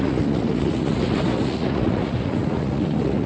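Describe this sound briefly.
Strong wind buffeting the microphone, a steady, heavy low rumble of wind noise.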